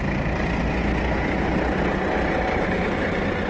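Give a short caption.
A vehicle engine idling steadily, a low, even rumble.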